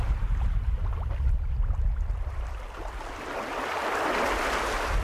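Shallow water lapping at a shoreline, with wind rumbling on the microphone. A louder wash of water swells up about three and a half seconds in and then eases off.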